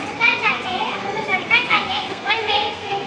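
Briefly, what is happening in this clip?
A high-pitched woman's voice calling out in quick rising and falling phrases, without a break.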